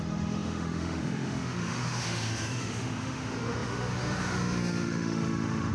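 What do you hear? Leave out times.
Road traffic passing close by: cars and motorcycles running.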